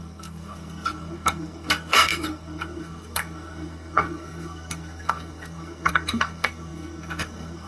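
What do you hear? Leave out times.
Irregular clicks, clinks and knocks of hand tools and headlight parts being handled on a stone worktop, a few sharper knocks standing out.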